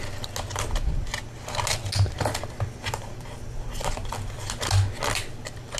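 Hands leafing through the clear cash envelopes of a ring binder: irregular small clicks, taps and rustles of plastic pages on the metal rings and of paper bills. The sharpest clicks come about one and a half seconds in and again about four and a half seconds in.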